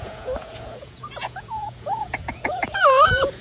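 Bernese mountain dog puppies yipping and whining in a string of short high calls that grow louder and more frequent near the end. A few sharp clicks come just before the loudest calls.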